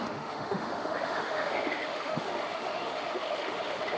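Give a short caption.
Steady rush of running water from a rain-swollen stream.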